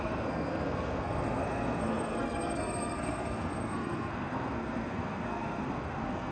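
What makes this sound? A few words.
train station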